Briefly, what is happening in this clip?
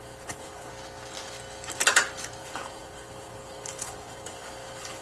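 A 1/2 inch 13 tpi hand tap cutting threads in 4140 steel plate: scattered short metallic clicks and creaks as the tap is turned about a fifth of a turn at a time and backed off to break the chips.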